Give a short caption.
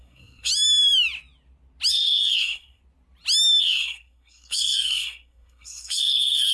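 A domestic cat meowing over and over.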